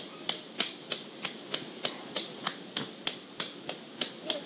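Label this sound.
back patting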